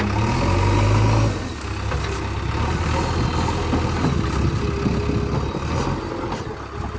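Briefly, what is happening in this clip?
JCB 3DX backhoe loader's four-cylinder diesel engine running steadily under hydraulic load as the backhoe lifts a large log in its bucket.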